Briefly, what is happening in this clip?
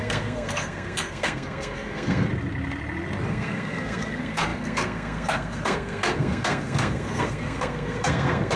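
Wacker Neuson TH412 telehandler running steadily as it drives with a load on its forks, with a steady whine over the engine.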